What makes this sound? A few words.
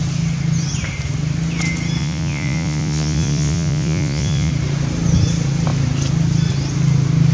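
animal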